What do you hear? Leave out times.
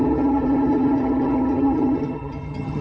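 A locomotive sounds its multi-tone warning signal in a series of blasts, the last four long, long, short, long. This is the standard signal for approaching a road grade crossing.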